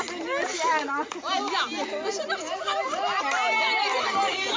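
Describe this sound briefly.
Several people talking over one another in lively overlapping chatter, mostly women's voices.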